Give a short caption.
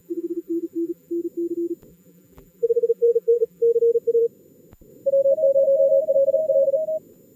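Morse code (CW) tones from a simulated contest exchange at around 38–45 words per minute. Short keyed groups alternate between two pitches as the two radios take turns.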